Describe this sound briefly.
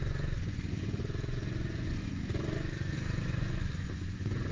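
ATV engine running steadily under load as the quad drives through shallow floodwater, with water splashing around the wheels.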